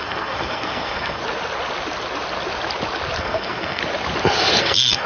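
Creek water running steadily over a riffle, a faint, even rush. A short, sharp hiss about five seconds in.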